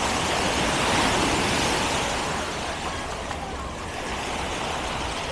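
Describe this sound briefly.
Surf on a beach.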